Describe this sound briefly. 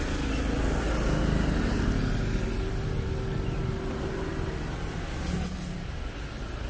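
Road traffic on a city street.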